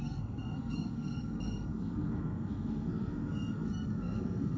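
Sea eagle chicks cheeping: runs of short, rapid chirps that pause around two seconds in and start again a little later. These are cheeps in response to a parent's flyby. A loud steady low rumble runs underneath.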